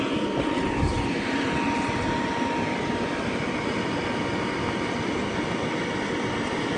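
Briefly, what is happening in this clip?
Steady rushing hum of an inflatable bounce house's air blower.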